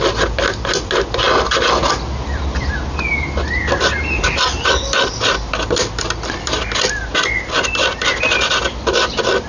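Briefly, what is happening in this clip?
Wood being sanded by hand on balsa model-aircraft parts: bursts of quick rubbing strokes.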